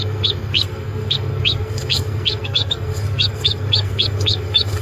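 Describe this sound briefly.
Newly hatched chicks peeping.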